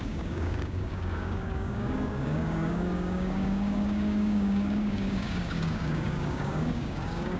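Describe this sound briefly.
BMW rallycross car's engine heard on board at racing speed, revving up and dropping back repeatedly through gear changes and corners.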